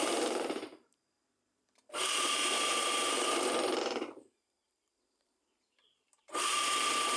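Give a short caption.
Repaired single-phase washing-machine motor.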